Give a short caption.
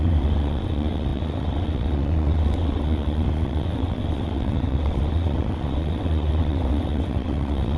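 Cat purring close to the microphone during nursing: a steady low rumble that swells and eases slightly with each breath.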